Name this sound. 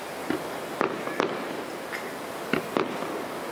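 fireworks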